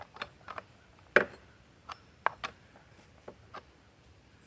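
Scattered light metallic clicks of a hand tool working a chainsaw's bar-mount nuts as they are brought snug but not tight. There are about ten irregular ticks, the sharpest about one and a half seconds in.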